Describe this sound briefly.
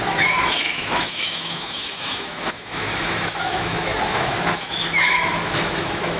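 Steady hum and whir of running workshop machinery, with a few scattered knocks and clinks.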